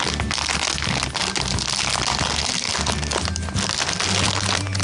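Plastic toy packaging crinkling irregularly as it is handled, over a faint low hum.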